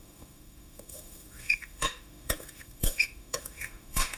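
A metal spoon clinking and scraping against a glass mixing bowl as a thick cheese-and-meat filling is pushed out of it. There is a run of sharp clinks starting about two seconds in, coming faster near the end.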